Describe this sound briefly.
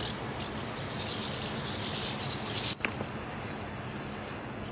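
Outdoor background: scattered high chirping over a steady low rumble.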